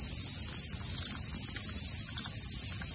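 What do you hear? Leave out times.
A steady, high-pitched insect chorus, an unbroken hiss-like drone with no individual calls standing out.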